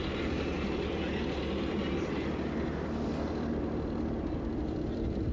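Bobcat T595 skid steer's diesel engine running steadily.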